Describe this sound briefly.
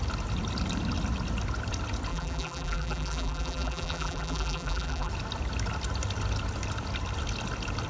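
Thin stream of water from a fountain spout trickling steadily into a trough, faint, with a low steady rumble underneath.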